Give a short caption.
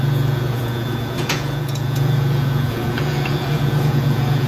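Steady low mechanical hum of shop background, with a few faint metal ticks as a steering rack extension is threaded in by hand.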